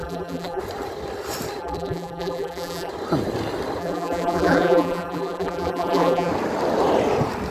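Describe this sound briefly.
Wind rushing over the microphone of a moving e-bike.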